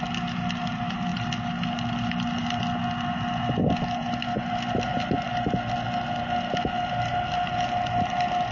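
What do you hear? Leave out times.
Underwater sound picked up by a submerged action camera: a dense, irregular crackle of small clicks over a steady hum of several pitched tones.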